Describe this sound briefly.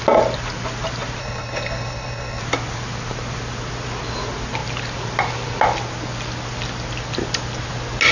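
Browned ground beef, onions and peppers being scraped from a nonstick skillet into a slow cooker's crock with a wooden spoon: a few scattered knocks and scrapes of spoon and pan against the crock.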